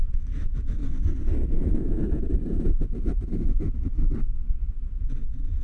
Sound effects > Other
I wanted to have a sample of a traditional scratching, brushing trigger that ASMRtists could loop, layer, and use (as well as anybody else, of course!) If you'd like them- I have some recommendations on using it for ASMR and relaxation oriented stuff! Using it as-is as a mono track is great, but I think it gets extra tingly when you layer it onto two tracks, offset the timing by anywhere from seconds to minutes, and set one track to 90% L and the other the 90% R (90% gets you a 'closer' sound with this than 100% L/R panning!) Would love to hear anything you use this in, but not required!